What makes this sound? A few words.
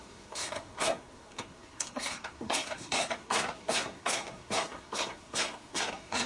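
ratchet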